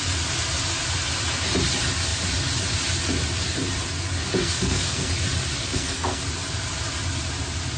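High-output gas wok burner running with a steady low rumble and hiss under a carbon-steel wok, with the mapo tofu sauce sizzling and bubbling in the pan and brief pops now and then.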